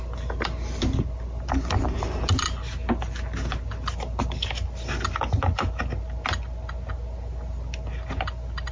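Sparse light clicks and taps of the CZ Scorpion EVO 3's polymer lower and trigger group being handled and worked back onto the receiver. The loudest click comes about six seconds in.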